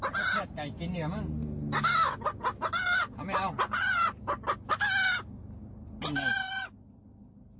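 Amazon parrot calling loudly in a rapid string of short, sharp cackling calls, with one longer call a little after six seconds in, then quiet.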